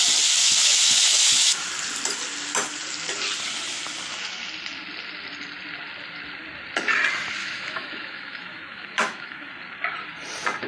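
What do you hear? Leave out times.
Onions, tomatoes and green chillies sizzling in oil in a nonstick pan as they are stirred.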